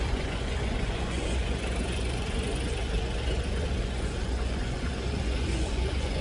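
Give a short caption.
Live-steam model locomotive hissing as the train runs off into the distance.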